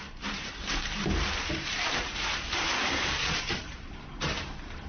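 Plastic wrapping crinkling and rustling as a sari is handled and pulled out of its packaging, with a soft thud about a second in and a sharp click a little past four seconds.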